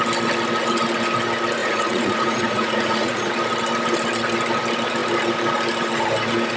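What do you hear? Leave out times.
Wood lathe running with a steady hum while a hand-held chisel cuts along a spinning gamari-wood baluster.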